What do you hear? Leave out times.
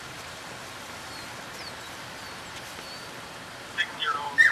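A dog barking.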